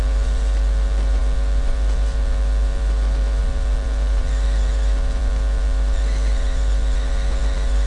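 Steady electrical mains hum: a strong low drone with a stack of fainter, higher steady overtones, unchanging throughout.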